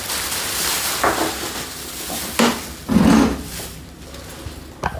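Handling noises from unpacking a plastic-wrapped air fryer: plastic packaging rustling and crinkling, then a sharp knock, a dull thump about three seconds in, and a few light clicks near the end.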